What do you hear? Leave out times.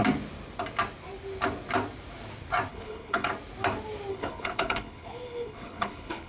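Open-end wrench clicking on the thermocouple nut at the boiler's gas valve as the nut is tightened in short turns.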